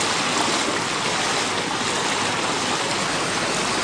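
Steady rushing wash of water and air from a small yacht motoring along, with a low hum underneath and no distinct event standing out.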